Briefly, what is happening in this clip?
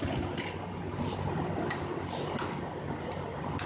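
Scattered sharp clicks and light knocks of hands and tools working among hoses and metal parts in a car's engine bay, over a low steady hum.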